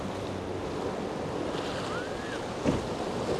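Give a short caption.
Outboard boat engines running through rough inlet water, over a constant wash of surf and wind noise on the microphone.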